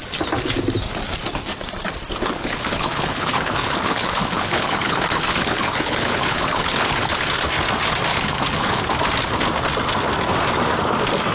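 Horses' hooves clattering on stone paving as mounted riders and a horse-drawn chariot move off, with a dense run of quick knocks.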